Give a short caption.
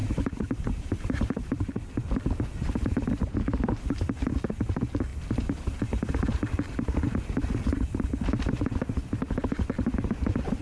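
Mountain bike riding fast down a dirt trail: a constant low rumble of knobby tyres on packed dirt, with dense rattling and knocking from the bike jolting over the ground.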